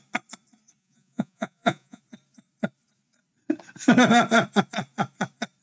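A quick, irregular run of sharp clicks, with a few words of a man's speech about three and a half seconds in.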